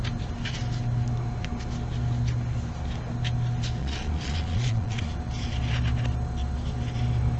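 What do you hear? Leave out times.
Crochet hook working yarn through stitches: soft, irregular scratching and light ticks over a steady low hum.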